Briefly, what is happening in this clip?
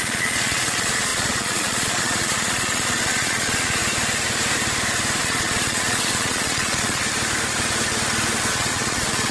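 Portable bandsaw mill's small gasoline engine running steadily as the band blade saws through teak.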